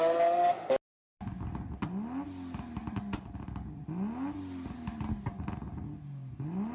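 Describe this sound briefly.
A Lamborghini Aventador's V12 revving loudly.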